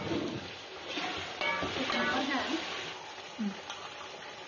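Chicken pieces sizzling as they brown in hot oil in an aluminium pot. A wooden spatula stirs and scrapes through them for the first three seconds, with a sharp knock about one and a half seconds in, then the pot is left sizzling steadily.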